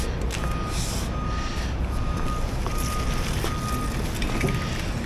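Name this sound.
backup alarm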